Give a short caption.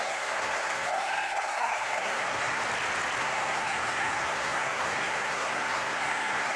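Audience applauding steadily in a concert hall.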